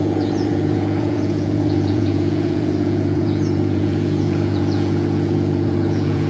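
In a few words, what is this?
machine hum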